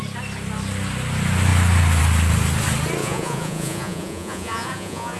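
A motor vehicle passing close by: its engine hum and road noise build to a peak about one and a half seconds in and then fade away.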